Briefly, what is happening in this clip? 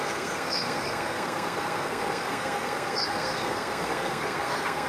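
Airliner running on the ground.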